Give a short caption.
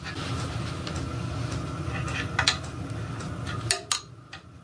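Metal tool clinking and tapping against the brass fittings of a miniature steam locomotive's hand pump, in irregular light knocks.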